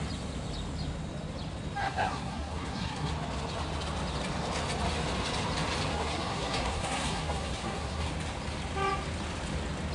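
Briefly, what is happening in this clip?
Steady low rumble of engines and traffic around the harbour.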